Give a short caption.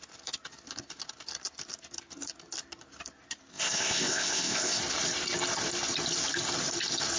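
Kitchen tap running into a metal frying pan in a sink, the water splashing as lettuce leaves are rinsed.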